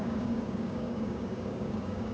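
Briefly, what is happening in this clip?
Hand-held gas torch flame burning with a steady rush as it heats metal on a firebrick hearth.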